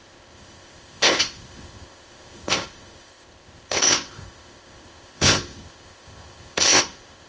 Sound effects > Objects / House appliances
picking up putting down pencil
Recordings of repeatedly picking up and putting down a wooden pencil off of and onto a hard tabletop.